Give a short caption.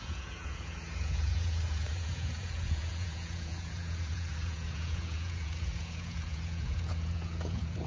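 HO scale model freight train running along its garden track: a steady low hum under an even, noisy hiss.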